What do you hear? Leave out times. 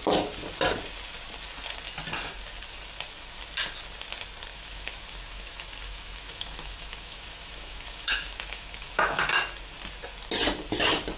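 Metal spatula scraping and clattering against a hammered aluminium wok, stir-frying egg and chopped vegetables in quick runs of strokes with pauses between, over a faint steady sizzle.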